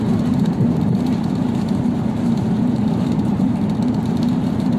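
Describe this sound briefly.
Steady running noise of a diesel passenger railcar heard from inside the cabin as it moves slowly: a low hum and rumble.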